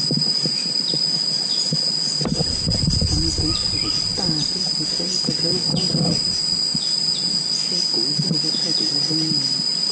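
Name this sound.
insects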